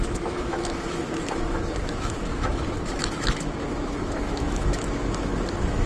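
Riding noise from a bicycle picked up by a bike-mounted camera: low steady tyre and road noise with scattered light clicks and rattles.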